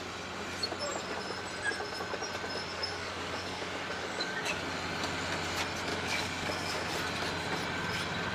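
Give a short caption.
Heavy diesel machinery running steadily, a low engine drone with a faint high whine over it, while the mobile crane holds the lifted excavator.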